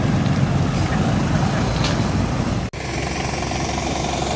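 Steady low rumble of a vehicle engine running close by, cut off for an instant about two and a half seconds in and then resuming.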